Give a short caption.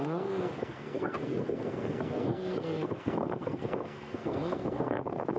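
A vehicle engine running steadily with brief revs.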